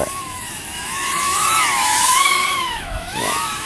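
Brushless motors of a small 85 mm whoop-style FPV quadcopter whining in flight, the pitch sweeping up and down with throttle, loudest about halfway and dipping briefly near the end.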